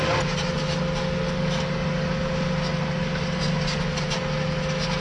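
Tractor engine running steadily while ploughing, heard from inside the cab: an even low hum with a thin steady whine above it and a few light rattles.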